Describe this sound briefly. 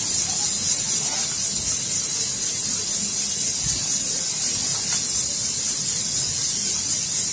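A steady high hiss throughout. Faint, occasional scrapes come from a knife cutting through a steamed spinach and gram-flour cake in a steel plate.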